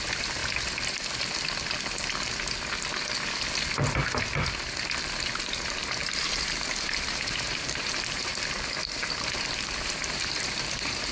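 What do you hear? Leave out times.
Batter-coated striped bass pieces frying in hot oil: a steady sizzle with fine crackling.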